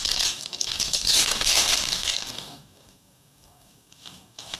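Foil wrapper of a Topps NBL basketball card pack crinkling and tearing as it is ripped open by hand, a dense crackle for about the first two and a half seconds. Then it falls nearly silent, with a few faint ticks near the end.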